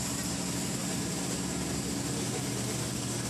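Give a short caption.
Heavy machinery on an offshore tender barge's deck running steadily: a loud, unchanging deep hum with a hiss above it.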